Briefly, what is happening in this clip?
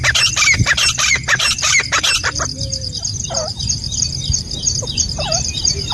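Grey francolin calling: scattered short calls.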